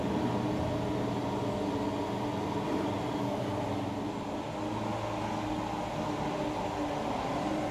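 A steady mechanical hum with several sustained tones, even in level throughout.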